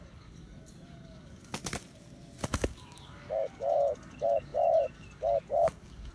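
Spotted doves cooing: a run of loud, low coos in three pairs, the second note of each pair longer, after a few faint coos at the start. A few sharp wing flaps sound in between, the last as one dove lifts its wings near the end.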